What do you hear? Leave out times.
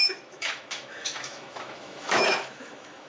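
Objects clattering and clinking on a wooden table as a board game is cleared away.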